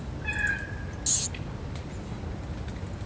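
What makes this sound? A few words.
shrew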